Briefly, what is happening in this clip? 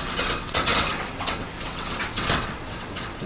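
Glass marbles clinking and clattering against each other and the glass bowl as a hand stirs and scoops through them.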